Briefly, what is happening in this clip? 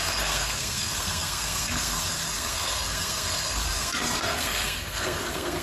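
Boneless fish fillets sizzling steadily in oil in a shallow aluminium pan over a low flame.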